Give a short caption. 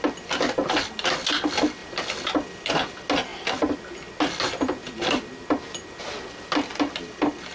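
Domestic sewing machine stitching slowly through heavy, multi-layer fabric.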